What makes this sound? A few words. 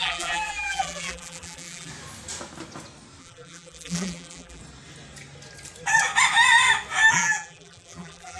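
rooster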